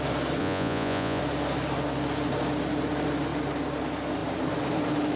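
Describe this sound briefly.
Sea surf washing over a rocky shore, with steady low humming tones from a resonating gong held over it.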